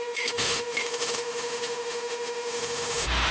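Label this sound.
cloth rubbing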